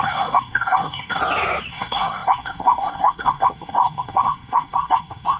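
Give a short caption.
Waterhen calling.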